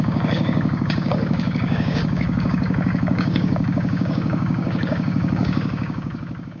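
A small engine running steadily with a fast, even pulse, with faint scattered clicks over it. It fades out near the end, followed by one sharp click and then silence.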